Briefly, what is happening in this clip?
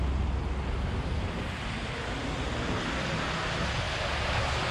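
Steady rushing hiss of wind on the microphone and bicycle tyres on rain-soaked pavement while riding, with a low wind rumble that swells and fades.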